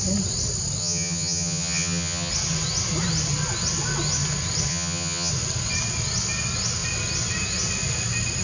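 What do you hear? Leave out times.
A chorus of insects buzzing on a steady high note.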